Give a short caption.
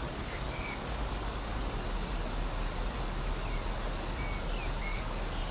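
Shallow river flowing over stones, a steady rush, under a continuous high pulsing insect trill, with a few faint bird chirps.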